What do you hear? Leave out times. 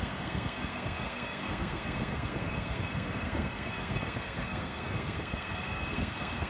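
Truck engine running to power the hydraulic LeveLift container-lifting arm as it raises a portable storage container.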